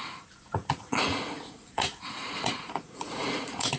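Small tool picking and prying at an SD card stuck in its slot on a circuit board: a string of irregular sharp clicks with light scraping between, as the card refuses to come out.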